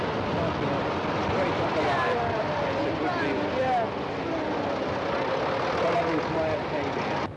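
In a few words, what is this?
street ambience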